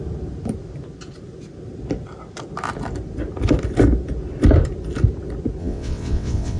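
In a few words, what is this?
jar lid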